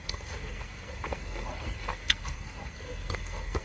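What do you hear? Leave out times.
A person chewing and eating close to the microphone: wet mouth smacks and irregular clicking.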